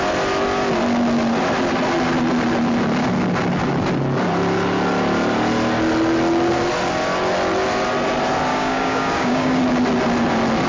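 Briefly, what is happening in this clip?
Late model race car's V8 engine heard from inside the cockpit, running hard at racing speed. The pitch climbs along each straightaway and drops back as the driver lifts for each turn, a cycle repeating several times.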